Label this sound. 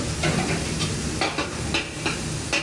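griddle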